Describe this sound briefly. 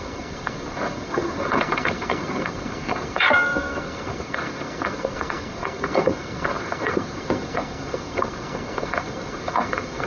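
Hands handling the ignition coil and its wiring inside the plastic front body of a 70cc Chinese kids' ATV: scattered light clicks and taps of small parts.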